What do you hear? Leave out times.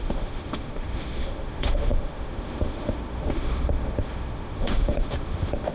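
A hiker's footsteps on a mountain trail.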